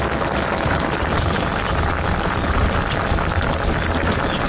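Pork adobo braise simmering in a non-stick frying pan, a steady crackle of many small bubbles popping in the reducing soy-vinegar sauce, over a low steady hum.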